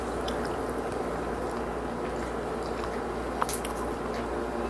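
Close-up eating sounds: hands picking apart boiled crab and shrimp, with soft squishing, small cracks of shell and chewing. One sharper click about three and a half seconds in.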